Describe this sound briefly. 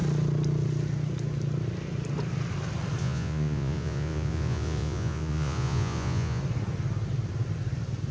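Road traffic.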